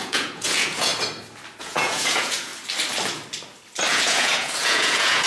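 Footsteps crunching and scraping over rubble and crumbled plaster on a debris-strewn floor. They come in irregular bursts, loudest in the last two seconds.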